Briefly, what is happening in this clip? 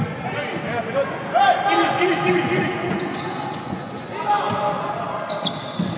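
A basketball being dribbled on a wooden indoor court, with sneakers squeaking and players shouting, all echoing in a large gym.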